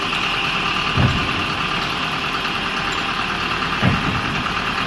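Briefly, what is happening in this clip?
Backhoe loader's diesel engine running steadily while the rear backhoe arm is worked, with a few short knocks from the machine along the way.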